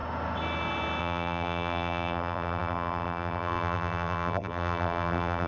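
Caterpillar D10T bulldozer's C27 V12 diesel engine running steadily with a deep hum. A high whine sounds over it for about two seconds, starting just under half a second in.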